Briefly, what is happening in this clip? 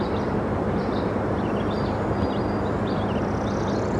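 Steady rushing of a shallow stream, with small birds chirping again and again over it.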